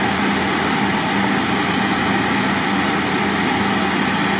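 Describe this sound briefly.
Steady mechanical drone of running machinery.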